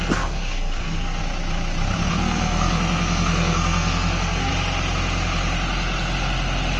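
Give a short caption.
JCB backhoe loader's diesel engine running steadily while the front loader bucket scoops and carries soil.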